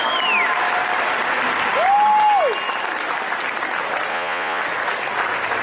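Audience applauding steadily after a school concert band's performance. A shrill whistle falls away in the first second, and a shorter, lower whistle rises and falls about two seconds in, the loudest moment.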